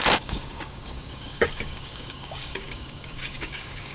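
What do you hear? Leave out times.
Forest insects keep up a steady high-pitched drone.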